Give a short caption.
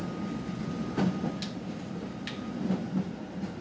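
Tatra-Yug K1M8 tram running along the track, heard from the passenger saloon: a steady rumble of wheels on rail with occasional sharp clicks over rail joints.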